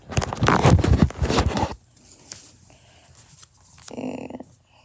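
Handling noise as a phone camera is moved: about two seconds of dense rustling and scraping with knocks, then quiet with a few faint rustles.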